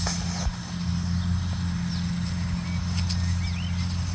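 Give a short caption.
Steady low drone of a Case MXU 130 tractor's engine working at a distance.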